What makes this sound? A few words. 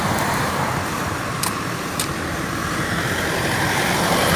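road traffic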